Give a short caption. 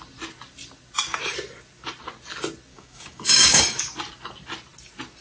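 A person eating soup at the table: chewing.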